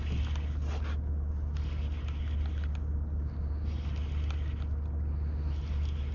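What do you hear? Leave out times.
A hooked fluke (summer flounder) being played up to the boat.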